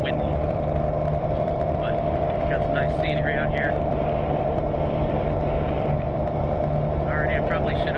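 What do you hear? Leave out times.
Benelli TRK 502's parallel-twin engine and exhaust running at a steady cruise, a constant engine drone that holds one pitch throughout, under wind noise on the microphone.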